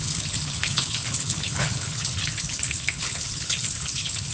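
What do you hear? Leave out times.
Breaded shrimp frying in hot oil in a frying pan: a steady sizzle with crackles and occasional clicks.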